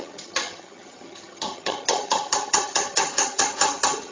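A spoon knocking against the side of a metal cooking pot while onions are stirred: one knock about half a second in, then about a dozen quick, even clinks at about five a second.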